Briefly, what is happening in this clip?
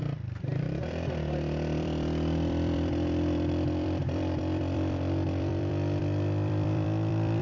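Motorcycle engine running under way, heard from on the bike.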